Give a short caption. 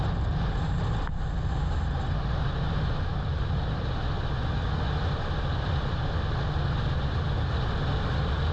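Strong wind buffeting the microphone.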